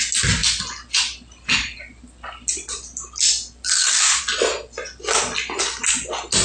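Close-miked eating by hand: short wet squishes and crunches of chewing and fingers working the rice. About four seconds in comes a loud crunching bite into a raw onion.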